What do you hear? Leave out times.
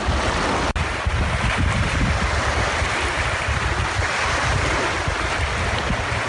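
Wind-driven waves splashing against a rocky estuary shore, with wind buffeting the microphone.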